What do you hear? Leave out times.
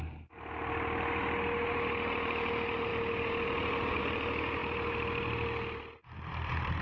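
Fiat and Massey Ferguson diesel tractor engines running steadily as they drag rear levelling blades through sand.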